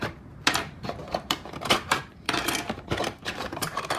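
Plastic desk-stand parts being pulled out of a cardboard box and set down on a table: irregular rustling and scraping of cardboard with a few sharp plastic clicks and taps.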